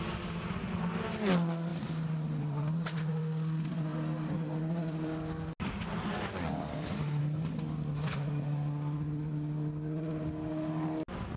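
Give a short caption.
Rally car engine running hard at high, steady revs, heard approaching along the stage.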